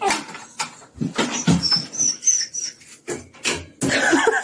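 Small dog barking repeatedly in short, sharp bursts.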